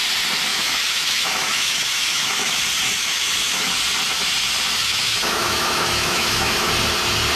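A Prime Weld Cut 60 plasma cutter cutting 3/16-inch steel plate: the torch arc and air blast make a steady, loud hiss. About five seconds in, a low hum joins the hiss.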